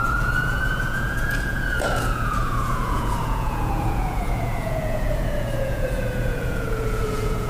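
A siren wailing: one tone rises over about two seconds, then falls slowly and fades near the end. A single sharp click about one and a half seconds in.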